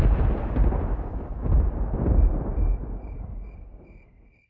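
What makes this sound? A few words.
boom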